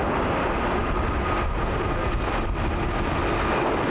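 Qatar Airways Airbus A350 jet engines at takeoff thrust, heard from a distance as a steady rumble with a faint steady whine above it.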